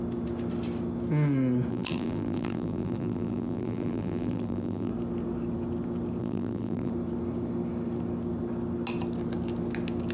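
A metal spoon scooping mashed potato out of a glass measuring cup and spreading it, with a few light clicks of the spoon, over a steady low hum. About a second in, a short vocal sound falls in pitch.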